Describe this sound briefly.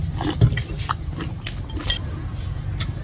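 Close-up chewing of crisp raw green mango with shrimp paste: a run of short, wet crunches.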